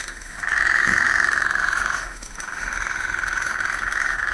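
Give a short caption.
Tin pop-pop toy steam boat putt-putting as it runs, a steady rapid buzz that breaks off briefly several times. Its wick-heated boiler is turning water to steam and pushing it out of the two pipes in pulses.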